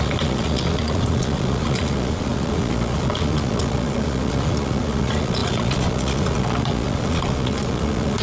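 Scattered small clicks and taps as a pry tool works cables and a connector loose inside an opened MacBook Pro A1398, the sharpest click near the end, over a faint steady hum.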